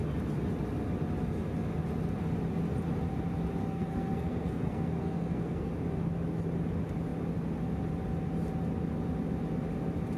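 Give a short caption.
Airbus A319 jet cabin noise in flight, heard from a window seat over the wing: a steady low rush of engine noise and airflow.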